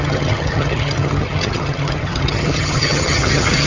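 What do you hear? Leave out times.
Wind buffeting the DJI Osmo Action 2's microphone, with the mountain bike's knobby tyres rumbling over a dirt trail.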